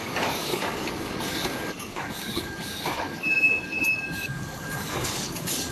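Automated assembly and packaging line machinery running: a steady mechanical noise with repeated clacks and a thin, steady high squeal. A second, higher squeal sounds for about a second near the middle.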